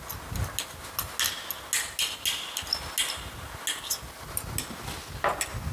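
Irregular light clicks and taps of a fork against a small bowl as beaten egg yolks are scraped out into a stainless steel bowl of whipped egg whites.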